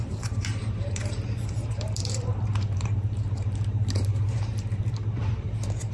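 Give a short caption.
A cat licking a lickable treat from a squeeze tube: faint, irregular wet clicks and smacks of its tongue and mouth.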